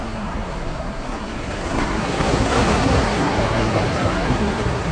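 Surf washing against jetty rocks, one wave swelling up about two seconds in and easing off, with wind buffeting the microphone.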